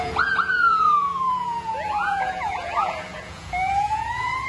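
Police car siren sounding, its pitch jumping up and falling in a long wail, then a burst of quick yelps, then rising again, over a low engine rumble.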